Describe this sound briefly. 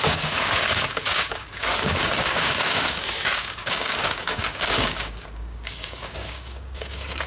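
Crumpled newspaper packing rustling and crinkling as hands dig through it and pull it out of a cardboard box.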